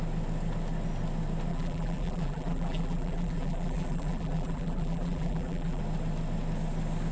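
Mercedes-Benz E-Class W212 CDI common-rail diesel engine idling, a steady low hum heard from inside the cabin.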